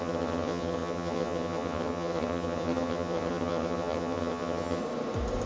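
Steady low hiss of room tone, with a faint constant tone and no clear events. A low hum comes in near the end.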